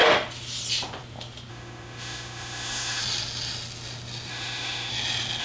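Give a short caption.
Craft knife with an Excel blade slicing through foam board on a self-healing cutting mat: a faint steady scraping hiss.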